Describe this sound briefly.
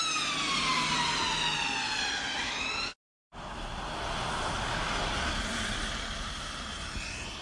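Road traffic noise with an ambulance siren wail.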